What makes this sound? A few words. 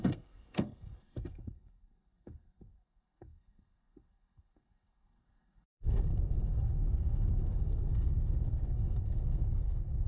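car road noise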